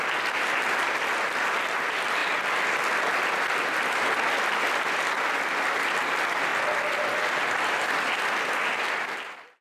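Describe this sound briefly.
Audience applauding steadily after the recorder orchestra finishes.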